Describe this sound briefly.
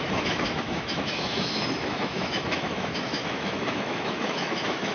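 A JR Freight container train's wagons rolling steadily past at speed, wheels clattering irregularly over rail joints and points, with an intermittent thin high-pitched squeal from the wheels.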